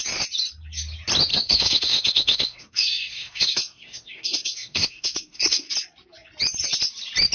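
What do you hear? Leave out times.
Rosy-faced lovebirds chattering loudly in rapid runs of high-pitched chirps and squawks, with short pauses between the runs.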